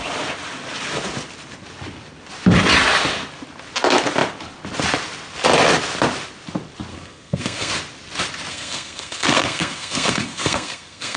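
Plastic bubble wrap crinkling and rustling in irregular bursts as it is pulled and cut open, with a sharp knock about two seconds in.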